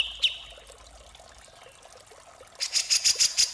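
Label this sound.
bulbul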